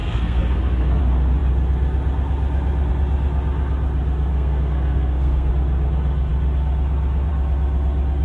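Diesel engine of a Saen Saep canal express boat running steadily: a loud, low, even hum.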